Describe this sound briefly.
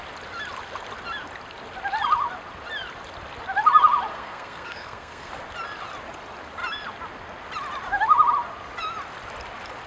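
Waterbirds calling.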